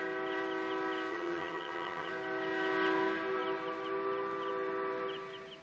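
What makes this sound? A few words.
train horn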